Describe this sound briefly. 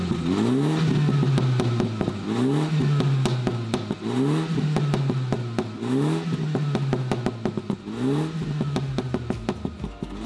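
MINI Cooper S's turbocharged four-cylinder engine, heard at the twin exhaust tips, being free-revved on a cold engine.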